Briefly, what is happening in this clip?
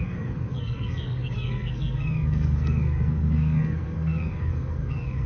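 Honeybees buzzing around an open hive, a low hum that rises and falls in pitch and loudness as they fly past.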